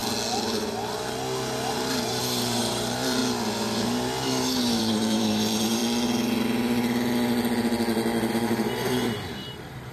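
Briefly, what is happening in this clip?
Handheld petrol-engine rail tamping machine running hard as it packs ballast under a sleeper, its engine speed dipping and recovering several times with a fast rattling beat.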